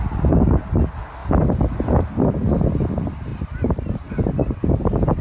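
Wind buffeting the microphone in irregular, rumbling gusts, strongest in the first half.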